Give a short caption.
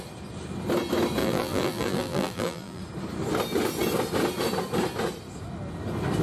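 Loaded freight train of covered hoppers and tank cars rolling past.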